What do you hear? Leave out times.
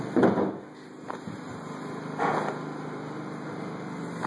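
Floor demolition with a long-handled demolition tool: a few heavy knocks and scraping crashes as it strikes and pries at the subfloor.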